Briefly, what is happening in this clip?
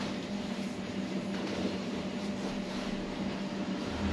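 A steady mechanical hum with an even hiss, like a room appliance running.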